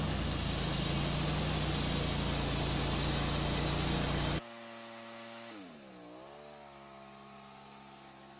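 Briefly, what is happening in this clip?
EZ Boardwalk 40 bandsaw mill under full throttle, its gas engine running at a steady high speed while the band blade saws lengthwise through a log.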